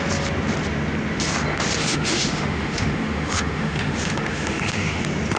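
Handling noise: scattered clicks and rustles as wiring is moved about inside an air-conditioning outdoor unit's electrical compartment, over a steady low hum. The sharpest click comes near the end.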